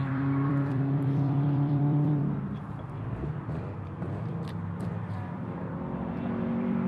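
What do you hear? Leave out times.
Car engines running on a race track, their pitch rising and falling with throttle and gear changes.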